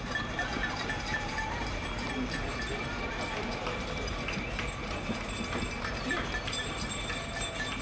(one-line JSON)
{"title": "Mapesbury Rd, London, UK - Clapping for NHS", "date": "2020-04-23 19:59:00", "description": "recording clapping for NHS from my window", "latitude": "51.55", "longitude": "-0.21", "altitude": "62", "timezone": "Europe/London"}